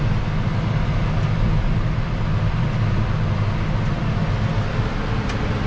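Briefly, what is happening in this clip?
John Deere 6155R tractor's six-cylinder diesel engine running steadily under load while pulling a reversible plough, heard from inside the cab.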